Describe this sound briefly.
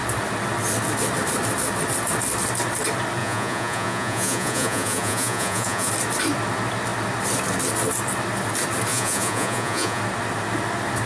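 Small kitchen knife scraping and paring the skin off a ginger root over a wooden chopping board.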